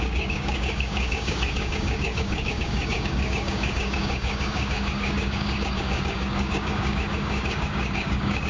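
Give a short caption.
Lifted square-body pickup truck's engine running at low speed as the truck rolls slowly by: a steady low rumble, with no revving.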